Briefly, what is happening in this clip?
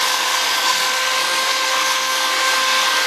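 Small handheld grinder with an abrasive disc running at a steady high whine while grinding the cast-in lettering off a motorcycle wheel hub.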